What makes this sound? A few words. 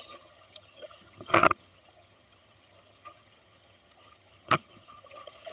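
water splash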